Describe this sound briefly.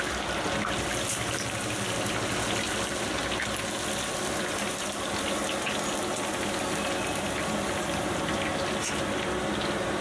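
Chicken pakodi deep-frying in a kadai of hot oil: a steady bubbling sizzle full of small crackles.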